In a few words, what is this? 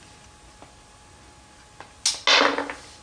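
ratchet wrench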